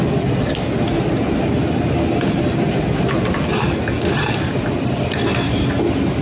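Soft, wet squishing as chopped vegetables and soy pulp are pushed off a plate by hand into a plastic bowl of batter, with a few light clicks.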